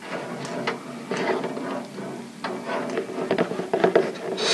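Small scattered clicks and taps of hands working on a car cigarette lighter adapter and its wires at close range, with a short hiss about four and a half seconds in.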